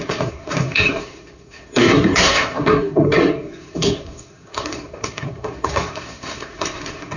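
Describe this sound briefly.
Plastic clicks, knocks and rattles from hands working among the filter housings, tubing and wiring of an RO water purifier.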